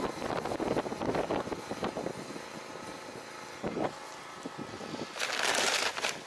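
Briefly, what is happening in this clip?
A tractor engine running as it pulls a row implement away across the field, mixed with wind buffeting the microphone.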